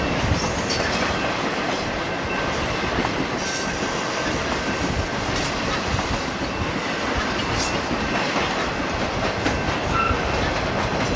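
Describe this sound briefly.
BNSF intermodal freight train's flatcars loaded with highway trailers rolling past.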